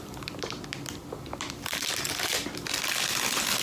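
A shiny plastic snack bag of Twix Unwrapped Bites crinkling as it is handled, faint at first and then a run of crinkling from about two seconds in.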